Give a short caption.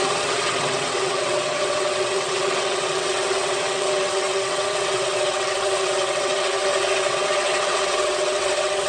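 Handheld power tool running steadily at one pitch while cutting out rivets in a steel vehicle chassis frame.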